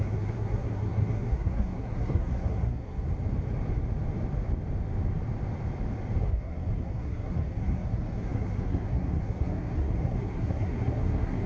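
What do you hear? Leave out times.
Motorcycle engine running steadily while under way, mixed with road and wind noise.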